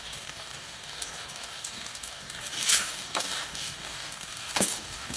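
Steady rain pattering down, with three sharp knocks partway through, the loudest about three seconds in and near the end.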